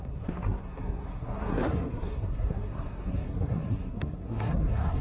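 Wind buffeting the microphone over open water, with small waves lapping against the plastic kayak hull and a few short handling noises.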